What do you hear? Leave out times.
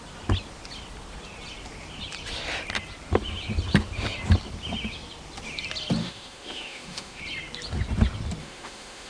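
Birds chirping and singing outdoors in short repeated phrases over a steady background hiss.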